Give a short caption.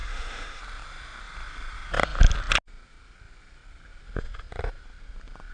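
An action camera surfacing from underwater.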